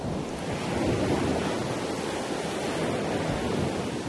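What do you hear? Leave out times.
Sea surf on a beach.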